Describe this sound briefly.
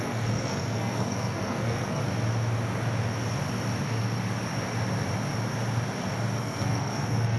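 C-130 Hercules's four turboprop engines running steadily.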